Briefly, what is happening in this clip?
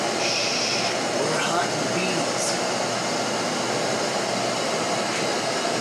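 Bee vacuum running steadily on low suction as its hose draws honeybees off the exposed comb.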